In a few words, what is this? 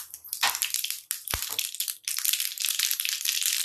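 frying mustard seeds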